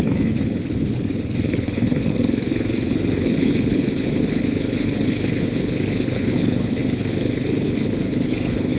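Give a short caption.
Motorbike riding along a street, heard from a camera mounted on it: a loud, steady low rumble of engine and wind on the microphone.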